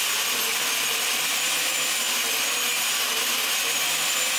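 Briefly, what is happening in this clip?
Angle grinder with an abrasive cut-off disc, guided on a sliding rig, cutting through thick steel plate: a steady high-pitched whine with a grinding hiss.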